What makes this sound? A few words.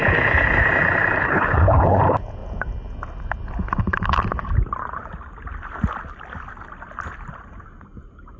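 wading water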